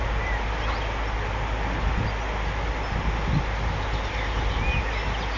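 Low, steady rumble of an aircraft towing tug's engine as it tows a Spitfire along the taxiway. A few faint, short, high bird chirps come through over it.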